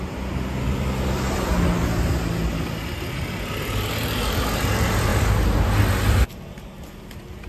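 A road vehicle passing close by: engine rumble and tyre noise swell over several seconds, then cut off abruptly about six and a half seconds in.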